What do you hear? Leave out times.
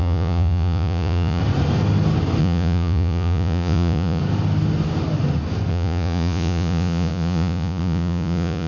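Volvo B7RLE bus's six-cylinder diesel engine heard from inside the saloon as the bus drives.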